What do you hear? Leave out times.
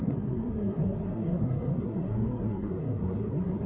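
Car engine and traffic rumble heard from inside the car's cabin, steady while it waits in a traffic queue.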